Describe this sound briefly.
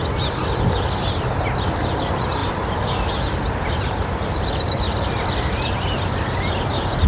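Small birds chirping and singing in a dense, continuous chorus over a low steady rumble.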